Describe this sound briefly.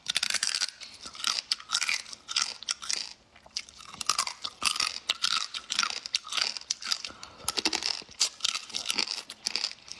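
A person eating: crisp crunching bites and chewing one after another, close to the microphone, of pickled food taken from a jar of brine.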